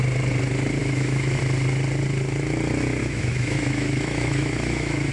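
Quad bike (ATV) engine running at a steady pitch while riding.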